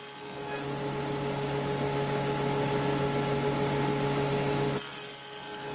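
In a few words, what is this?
table saw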